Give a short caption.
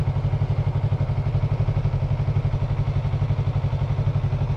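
Yamaha MT-03's 321 cc parallel-twin engine idling.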